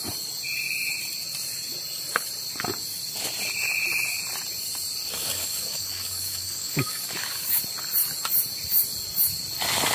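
Crickets and other night insects trilling steadily, with a few light clicks of handling and a short run of louder high chirps near the end. About nine seconds in it switches to the hiss of fish frying in hot oil in a pot over a wood fire.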